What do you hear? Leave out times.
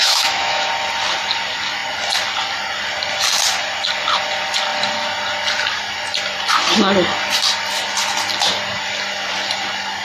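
Close-up eating sounds.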